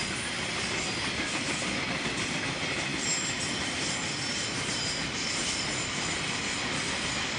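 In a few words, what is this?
freight train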